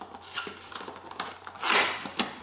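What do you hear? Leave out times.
Cardboard box and plastic blister packaging being opened and handled: irregular crinkling, rustling and light clicks.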